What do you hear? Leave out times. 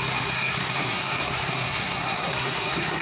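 Off-road vehicle's engine running steadily: an even low drone that holds without revving.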